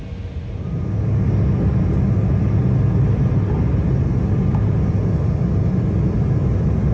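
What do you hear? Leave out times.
Cabin noise of an Embraer E175 at takeoff and climb power.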